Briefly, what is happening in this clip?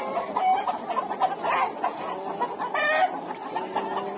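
A shed full of caged Aseel (Peruvidai) chickens clucking and calling over one another in a constant chatter. A few louder calls stand out at intervals.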